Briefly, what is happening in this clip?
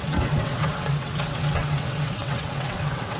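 Russet potatoes and onions frying in butter and oil in a deep frying pan, sizzling steadily while a slotted spatula stirs and turns them, with a few knocks and scrapes of the spatula against the pan.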